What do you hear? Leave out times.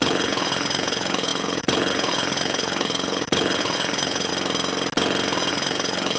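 Jackhammer hammering steadily and rapidly.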